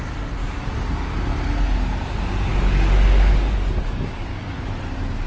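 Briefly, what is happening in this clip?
Street traffic: cars and auto-rickshaws driving past on the road.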